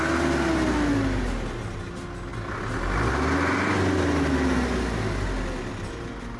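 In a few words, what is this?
truck engine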